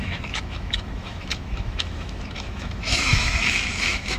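A man slurping and eating a mouthful of wakame seaweed salad, with a loud sucking slurp about two and a half seconds in, over small chewing clicks and a steady wind rumble on the microphone.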